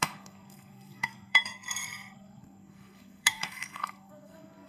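Metal spoon mixing a thick egg-and-cheese filling in a glass bowl, clinking sharply against the glass about five times, some clinks with a brief glassy ring.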